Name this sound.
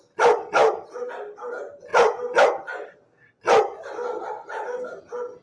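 dog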